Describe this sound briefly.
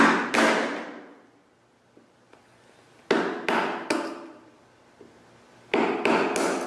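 Metal-headed hammer striking a chisel as it chops a notch into a wooden board.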